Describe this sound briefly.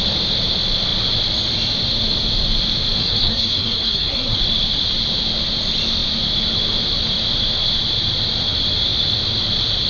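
Steady chorus of crickets trilling.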